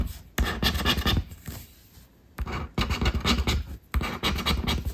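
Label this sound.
scratch-off ticket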